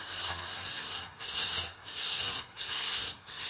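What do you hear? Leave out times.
Chisel cutting a log spinning on a wood lathe: a steady, loud scraping hiss of shavings coming off the wood, over a low hum.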